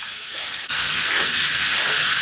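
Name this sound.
shower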